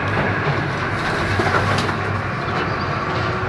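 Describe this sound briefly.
Racing pigeons cooing together in their loft, a steady low sound of many birds, with a few short sharp sounds on top.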